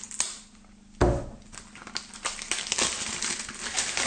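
Plastic shrink-wrap on a CD jewel case being slit with a knife, a single knock about a second in, then the film crinkling and crackling as it is peeled off the case.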